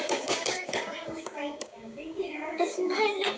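Plastic toy blocks and an action figure knocking against a wooden tabletop in a quick run of clacks, followed by a child's wordless vocal play noises.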